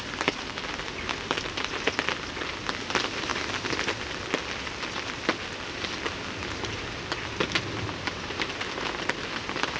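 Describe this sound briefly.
Heavy rain falling, a dense patter of many individual drops striking close by.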